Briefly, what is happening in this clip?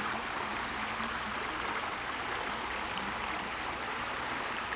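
Rain-swollen creek running steadily, under a constant high-pitched chorus of insects with now and then a faint run of ticks.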